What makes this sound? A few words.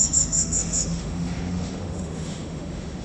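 bird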